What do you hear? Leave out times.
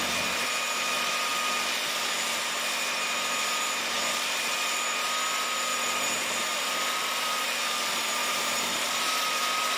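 Six-cylinder International Harvester UDT-466 turbo diesel of a 1979 Galion T-500M motor grader running steadily, with high-pitched whines over the engine noise.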